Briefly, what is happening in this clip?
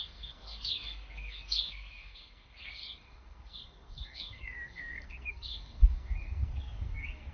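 Small birds chirping and singing in quick, short notes throughout, over irregular low rumbles.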